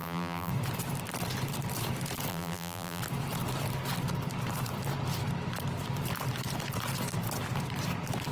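Plastic photocard binder pages being handled and turned: irregular crinkles, taps and clicks of the plastic sleeves, over a steady low hum.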